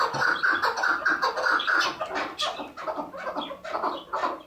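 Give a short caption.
Chukar partridge calling.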